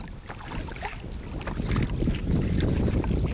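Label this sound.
wind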